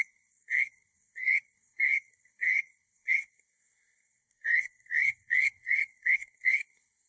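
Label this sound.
whistle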